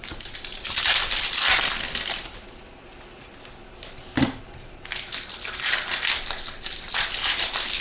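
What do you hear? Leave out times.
Foil wrappers of 2014 Contenders football card packs being torn open and crinkled by hand, in several separate bursts with short pauses between.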